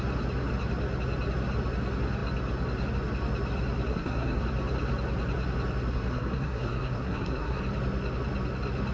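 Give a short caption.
CME 750X drill rig running steadily with its rotary drill head turning.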